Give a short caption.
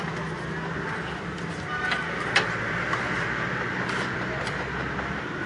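Metal cleaver and knife blades striking a steel griddle plate in irregular sharp clacks as chicken is chopped on it, over a steady low hum.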